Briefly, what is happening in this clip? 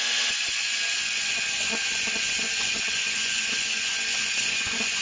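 Electric angle grinder with an abrasive disc running at a steady high whine while grinding a steel scissor blade, the grinding hiss changing as the disc is pressed onto and lifted off the metal.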